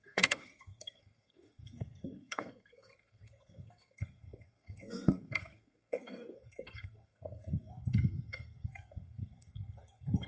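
Hand tools clinking and knocking against the engine's valve cover, in scattered sharp metallic clicks with the rub and bump of handling between them; the sharpest click comes about half a second in.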